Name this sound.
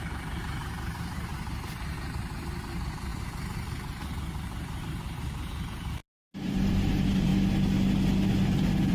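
train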